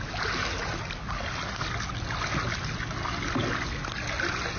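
Floodwater swishing and splashing as a broom is pulled through it as a paddle, driving a plastic tub along, with one sharp knock about three and a half seconds in.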